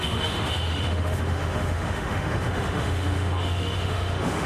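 Steady street noise of passing traffic with a constant low hum, with no single event standing out.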